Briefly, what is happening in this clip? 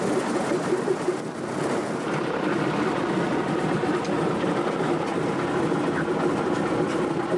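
Engines of a 1966 Bushmaster 2000 Trimotor running steadily, heard from inside the cabin beside a spinning propeller.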